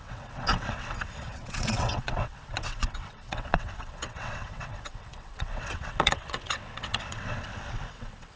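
Handling noise as a caught fish is unhooked and fishing tackle is worked in a kayak: scattered clicks and knocks, the sharpest about 1.5, 3.5 and 5.5 seconds in, over a steady low rumble.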